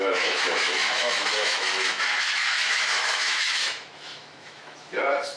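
Sandpaper worked quickly back and forth by hand on a small board, about seven strokes a second, for some four seconds before it stops.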